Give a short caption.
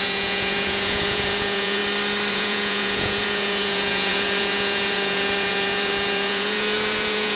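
Cutters Edge gas-powered rotary rescue saw with a Bullet Blade, running at full throttle while cutting through a roof into full-thickness structural members. Its pitch holds steady with slight dips under load.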